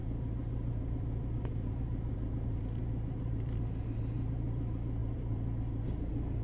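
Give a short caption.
Steady low hum of an idling vehicle engine, unchanging throughout, with a few faint clicks.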